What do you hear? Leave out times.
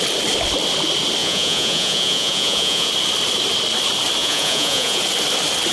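Shallow stream running and trickling over rocks and boulders, with a steady high-pitched buzz over it.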